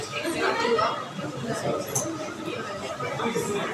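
Indistinct chatter of several voices talking over one another, a class of students talking among themselves.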